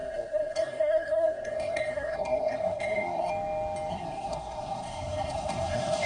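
Metal chimes ringing: one low tone held throughout, with more strikes about every second or so adding higher ringing tones that overlap, and light high tinkles over the top.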